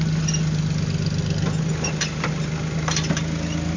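Jeep CJ5's engine running steadily at low speed as it crawls over rocks, with a few short sharp knocks about two and three seconds in.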